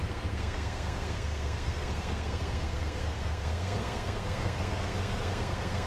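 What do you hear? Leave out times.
1964 Dodge Custom 880's V8 running with its engine-driven radiator fan making a loud howling/roaring noise, revved up and down a few times. The fan clutch bearings are seized, so the fan is locked to the pulley and spins hard with the engine.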